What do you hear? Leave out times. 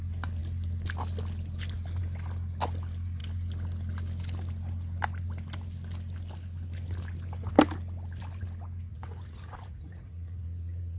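Hands and feet sloshing in shallow muddy water and mud.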